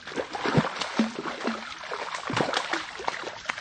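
A hooked tarpon thrashing at the surface on the line, throwing repeated irregular splashes of water.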